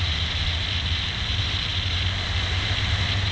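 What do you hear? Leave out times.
Car driving at speed, heard from a camera mounted outside on its hood: a steady rush of wind and road noise over a low rumble, with no clear rises or falls in pitch.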